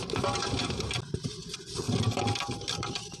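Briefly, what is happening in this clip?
Hands crumbling and rubbing grey clay in a metal bowl: an irregular gritty crackle with many sharp clicks.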